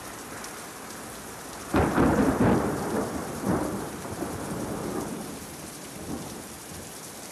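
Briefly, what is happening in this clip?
Heavy rain pouring down in a thunderstorm.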